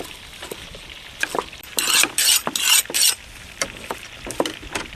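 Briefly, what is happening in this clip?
Cleaver and kitchen knife dicing carrots on a round wooden chopping block: irregular sharp knocks of the blades striking the wood.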